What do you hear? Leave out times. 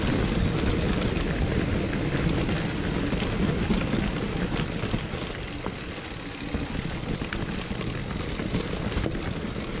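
Mountain bike descending a leaf-covered stony trail: a steady rumble of tyres on stones and leaves with rattling and occasional sharp clicks from the bike.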